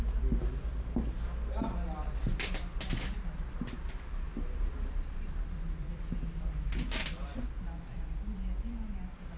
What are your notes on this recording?
soundmap nrw - social ambiences and topographic field recordings